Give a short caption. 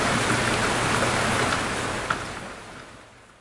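Steady rain falling.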